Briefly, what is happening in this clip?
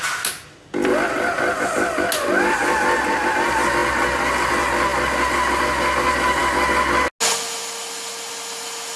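Stand mixer with a balloon whisk beating eggs and sugar at high speed to whip them up. A few clicks.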